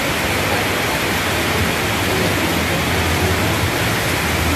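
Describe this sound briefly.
Heavy rain pouring steadily, a dense even hiss, with a faint low hum coming and going underneath.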